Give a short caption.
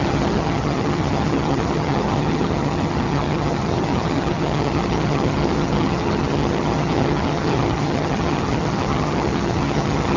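Fast river rapids and white water rushing: a steady, loud noise of water.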